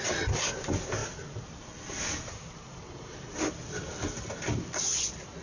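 Scattered light knocks and clicks, with two short rustling swishes about one and a half and four and a half seconds in: the small handling noises of a person shifting and leaning on a wooden workbench.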